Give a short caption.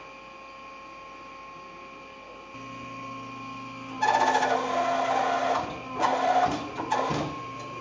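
A homemade six-ton press forming a red-hot carbon steel skillet blank.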